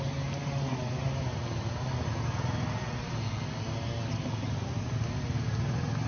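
A steady low drone, like a motor running, with a faint wavering pitch above it and a thin high whine.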